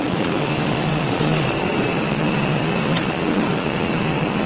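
Steady mechanical hum with a faint high whine over an even hiss, the kind a building's air conditioning or ventilation makes.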